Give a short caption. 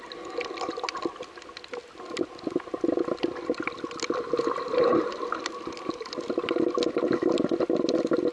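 Muffled underwater water noise heard through an action camera's waterproof housing.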